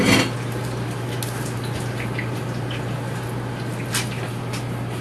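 A few faint clicks and rustles of crispy fried banana fritters being handled in an aluminium foil tray, over a steady low electrical hum.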